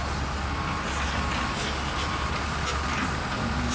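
Plastic Bruder CAT toy excavator worked by hand, its bucket scraping and scooping through dry ash and burnt debris with scattered light clicks, over a steady low rumble.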